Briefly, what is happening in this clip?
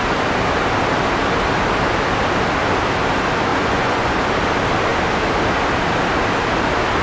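Soft white noise like TV static: a steady, even hiss that never changes, with the sharp top end rolled off so it sounds dull rather than bright.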